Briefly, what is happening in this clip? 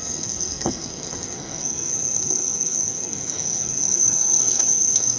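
Chorus of tropical forest insects: a steady high-pitched drone with pulsing trills that start and stop, and a few faint clicks and knocks scattered through it.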